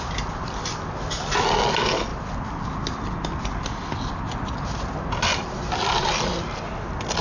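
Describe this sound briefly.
Bricklaying work: a steel trowel scraping through mortar and bricks being handled, in several short scraping bursts.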